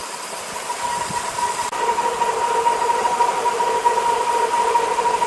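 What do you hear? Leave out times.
Large horizontal band sawmill running with its blade cutting lengthwise through a giant log.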